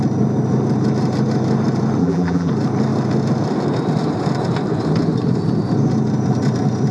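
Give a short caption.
Miniature railway locomotive built in the outline of a BR Class 20 diesel, running along the track: a steady engine drone over the rumble and clatter of its wheels on the rails.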